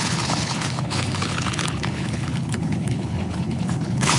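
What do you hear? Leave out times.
Plastic bag of potting soil crinkling and tearing as it is handled, opened and emptied into the bed.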